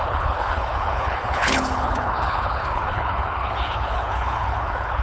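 Steady wind rumbling and buffeting on the microphone, with one sharp snap about one and a half seconds in as a rock is thrown with a rope sling.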